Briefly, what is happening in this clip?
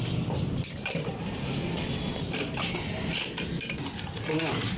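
Metal hand tools clicking and clinking against a small single-cylinder gasoline engine as its cylinder head is unbolted and lifted off, with loose metal parts chinking. A steady low hum runs underneath.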